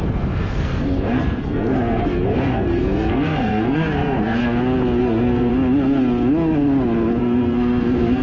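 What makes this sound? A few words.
dirt bike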